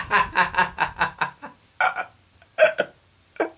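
Hearty laughter: a fast run of short laugh pulses for the first second and a half, then a few shorter, separate bursts of laughing.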